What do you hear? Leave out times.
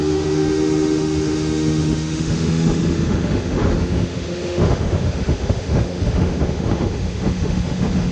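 Outboard motor of a long river canoe running at speed, its steady hum shifting pitch a few times, with water rushing past the hull and wind buffeting the microphone.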